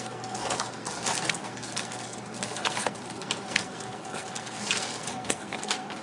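A stack of 2012 Score football trading cards handled and flipped through by hand: a run of irregular soft clicks and rustles as card edges slide and slap against one another.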